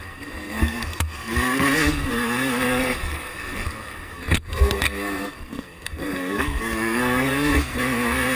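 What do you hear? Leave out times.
2005 Yamaha YZ125's single-cylinder two-stroke engine revving up and down, its pitch rising and falling with each twist of the throttle as the bike is ridden, with a few sharp knocks along the way.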